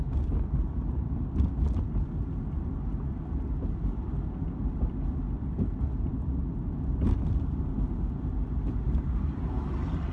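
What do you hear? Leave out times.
Car driving on a road, heard from inside the cabin: a steady low rumble of engine and tyres, with a few faint knocks.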